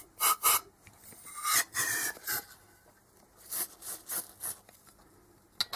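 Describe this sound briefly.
Short hissing, scratchy noise bursts in a few clusters with quiet gaps between them, from oil being sprayed from an aerosol can into a Delphi common-rail injector body and the injector parts being handled.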